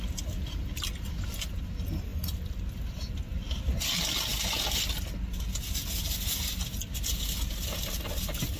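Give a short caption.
Eating noises inside a car.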